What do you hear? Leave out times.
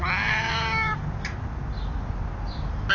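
A black-and-white domestic cat meowing repeatedly close to the microphone.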